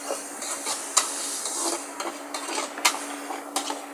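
Kitchen utensils knocking and scraping against cookware in irregular clicks and clatters, over a steady low hum.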